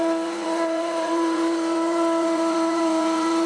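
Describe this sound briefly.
Vibratory plate compactor's gas engine running steadily with an unchanging note as it packs a crushed limestone patio base.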